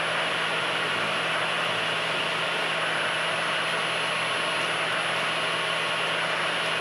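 Machine spindle running steadily with a #23 drill bit cutting a hole into a metal rod held in a vise: an even whir with a low hum underneath.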